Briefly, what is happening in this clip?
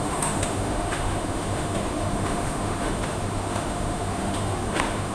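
Close-up mukbang eating sounds: chewing and small mouth clicks and smacks as someone eats rice and side dishes by hand, scattered irregularly over a steady low hum.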